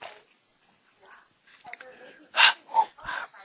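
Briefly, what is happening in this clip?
Close-miked mouth and throat sounds of a man drinking water: a run of small clicks and swallows, a short lull.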